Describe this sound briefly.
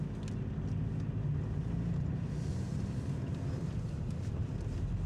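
Car engine and tyre rumble heard from inside the cabin while driving slowly, steady and low.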